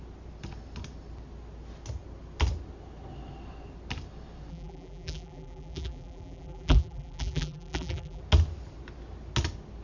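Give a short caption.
Typing on a computer keyboard: single keystrokes and short runs of keys at an uneven pace.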